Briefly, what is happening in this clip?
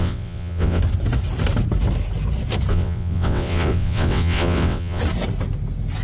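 Split-bamboo panel knocking and rattling against a bamboo frame as it is handled and fitted into place: a string of irregular clicks and knocks.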